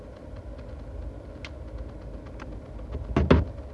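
Handling noise from a smartphone and its USB cable as the cable is plugged in: scattered faint clicks, then two short knocks close together a little over three seconds in.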